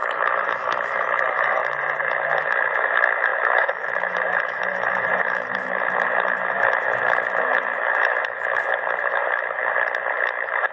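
Shortwave receiver's speaker hissing with static on the 40-metre band at 7.272 MHz between transmissions: a steady, narrow-band rush of noise dotted with crackles.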